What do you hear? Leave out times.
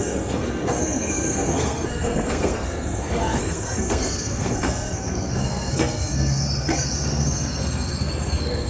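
Metrolink bilevel commuter train rolling slowly along the tracks, its steel wheels squealing on the rails in high, wavering tones over a steady low rumble.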